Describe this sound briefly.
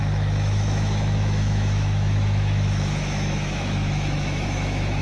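Engine of a generator set running steadily on wood gas from a gasifier, holding an electrical load of about 12 kW with the unit running normally.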